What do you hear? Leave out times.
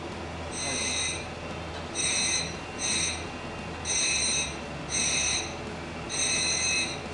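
Grinding wheel of a Kuroda Seiko GS-BM3 surface grinder being dressed, the diamond dresser passed back and forth across the spinning wheel. Seven short high-pitched screeches, one per pass, sound over the machine's steady hum.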